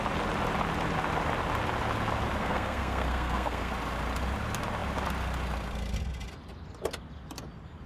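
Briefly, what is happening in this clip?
A car driving.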